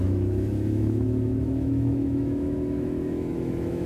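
Car engine heard from inside the cabin, pulling as it accelerates. Its note rises a little over the first two seconds, then holds steady.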